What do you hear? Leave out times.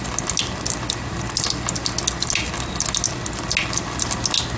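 A cat lapping water from a thin stream running from a kitchen faucet.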